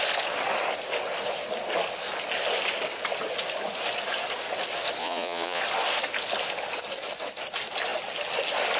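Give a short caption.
Water splashing and sloshing as a herd of African elephants drinks at a waterhole, a steady irregular churning.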